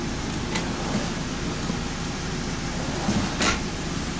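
Steady low rumble of the RV's air conditioner running, with two short knocks from wooden cabinet drawers being opened and shut, one under a second in and another near the end.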